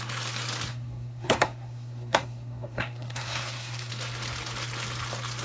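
Plastic bag crinkling and rustling as hardware is pulled out of it, broken about a second in by a few sharp clicks of small parts being set down on the bench.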